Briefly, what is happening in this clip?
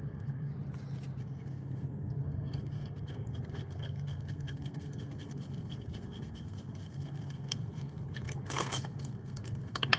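Pipe wrench working an iron gas-pipe union at a gas meter.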